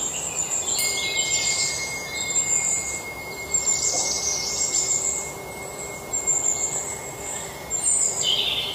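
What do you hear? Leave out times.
Outdoor ambience of many small birds chirping and trilling without pause, over a faint steady hum.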